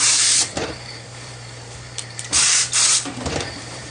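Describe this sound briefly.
Hose-fed steam iron hissing in short blasts of steam as it presses suit trousers.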